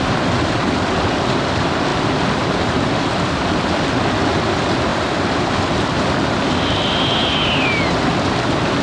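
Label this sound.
owl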